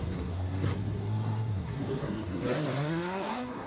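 Race car engines running on the track, a steady hum at first, then revving up with rising pitch about two and a half seconds in and dropping off sharply near the end.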